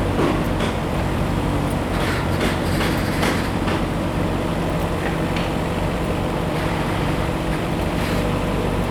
Cihui 1st St., Ji'an Township - At the roadside
At the roadside, Traffic Sound, Sound of construction
Zoom H2n MS+XY